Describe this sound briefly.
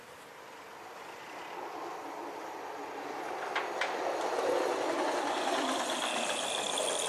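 A motor vehicle passing close by.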